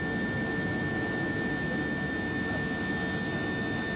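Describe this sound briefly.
Boeing 737-700's CFM56-7B jet engines at climb power just after takeoff, heard inside the cabin: a loud, steady roar with a steady high-pitched whine over it.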